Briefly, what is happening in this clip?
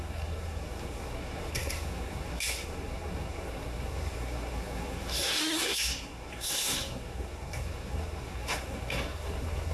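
Cooked lobster being pulled apart and picked by hand: scattered small clicks and cracks of shell.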